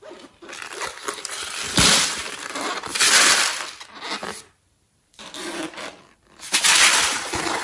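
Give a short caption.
Scissors snipping and hands tearing at latex balloons.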